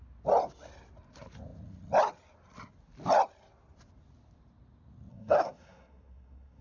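Boxer dog barking: four loud single barks spaced one to two seconds apart, with a few quieter barks between them.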